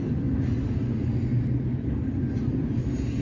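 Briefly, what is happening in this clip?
Double-stack intermodal freight train's well cars rolling past: a steady low rumble of steel wheels on rail, with intermittent high-pitched wheel squeals coming and going.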